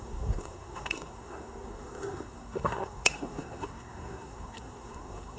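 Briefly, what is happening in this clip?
Close-miked chewing of a soft chocolate cupcake.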